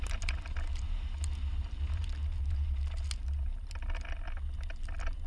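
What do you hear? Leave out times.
Mercedes-Benz GLS front tyre rolling over ice and packed snow, with a heavy low rumble of wind and road noise on a body-mounted camera and dense crackling and crunching from the snow and ice under the tread.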